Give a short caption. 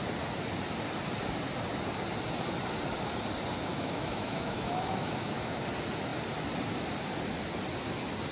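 Fast-flowing river running over rocks: a steady rushing of water.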